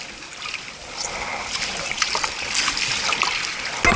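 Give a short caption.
Paddle strokes splashing and dripping as an aluminum canoe is driven at a beaver dam.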